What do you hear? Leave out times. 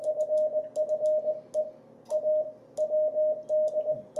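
Morse code (CW) from an amateur radio transceiver: a steady tone of about 600 Hz keyed on and off in dots and dashes, with faint clicks along with the keying.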